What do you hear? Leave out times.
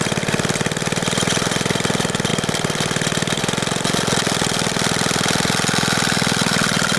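Old lawn edger's small petrol engine running steadily, unloaded, with its blade not cutting.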